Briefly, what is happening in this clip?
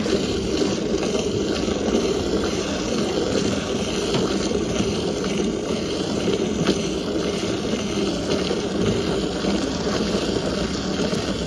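Milk squirting from a sheep's teats into a steel pail already partly full of foamy milk as the sheep is milked by hand: a steady hissing splash of milk streams.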